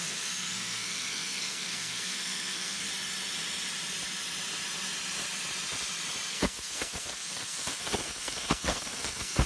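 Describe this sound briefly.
Plasma cutter cutting steel plate.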